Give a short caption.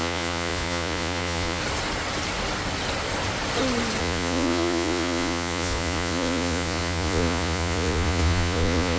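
Heavy rain falling steadily.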